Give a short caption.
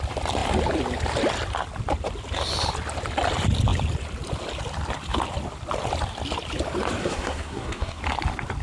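Irregular splashing and sloshing of shallow water, as from someone wading, over a low rumble of wind on the microphone.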